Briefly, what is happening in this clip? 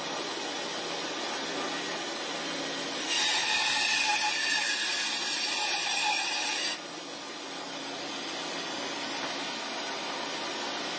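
Bandsaw running steadily.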